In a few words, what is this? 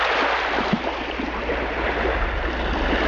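sea water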